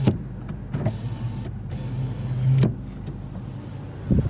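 Power rear sliding window of a 2019 Toyota Tacoma, its electric motor humming. The motor stops with a click just after the start, then runs again for about two seconds and stops with a knock. A brief rustle follows near the end.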